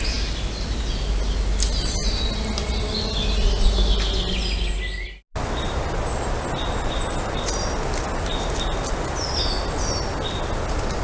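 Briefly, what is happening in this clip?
Wild songbirds singing and chirping, many short phrases of high notes over a steady low hum.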